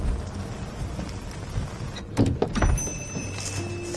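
Steady rain falling on a city street in a TV drama soundtrack, over a low hum. A few sharp knocks come a little past the middle, and faint steady tones begin toward the end.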